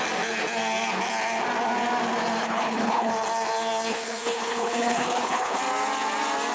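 Racing car engines running at high revs as a pack of cars goes through the corners; the engine note drops around the middle, then climbs steadily as they accelerate out.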